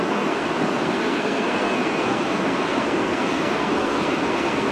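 Steady rushing of a shallow, rocky river, water running over and between the stones.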